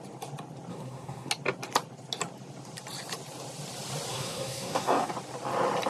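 Wooden popsicle sticks clicking and tapping against each other and the wooden board as they are handled. This gives way to a stretch of scraping and rustling as the sticks are slid and shuffled, which cuts off suddenly near the end.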